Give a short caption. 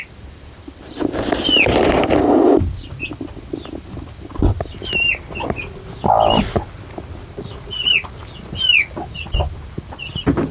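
Newly hatched chicks peeping under a broody yellow Cochin hen: many short, high chirps that slide downward, with a few low clucks from the hen.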